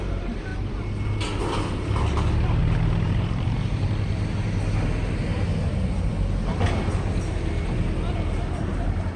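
Diesel engines of heavy construction machinery running steadily, a deep rumble that rises and grows louder about two seconds in.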